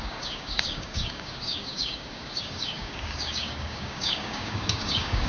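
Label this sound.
bird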